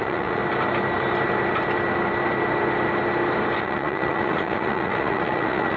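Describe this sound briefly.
Concrete mixer truck's diesel engine running steadily as the truck rolls on a flattened rear tandem tire.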